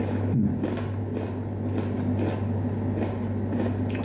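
Biting into and chewing a firm unripe apricot, with a short low thump about half a second in, over a steady low hum.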